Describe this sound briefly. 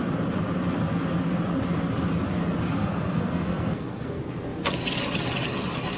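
Gas forge burner running with a steady rush.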